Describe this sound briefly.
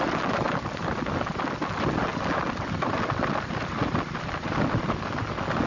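Steady rush of wind noise over the microphone of a motorcycle under way, with no engine note standing out.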